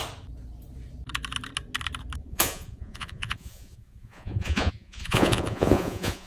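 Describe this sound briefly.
Close-up crackling and squishing of hands working product through wet hair and over skin, in irregular bursts with short pauses.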